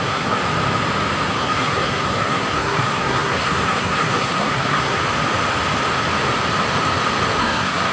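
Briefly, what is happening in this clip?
Steady rushing of water pouring over a wide, rocky river cascade, with a thin steady high tone running through it.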